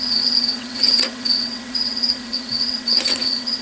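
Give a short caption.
A cricket chirping in a continuous high, pulsing trill over a steady low hum, with scattered sharp clicks and ticks as a jeweled lacerta bites and pulls at a chunk of rabbit heart on gravel.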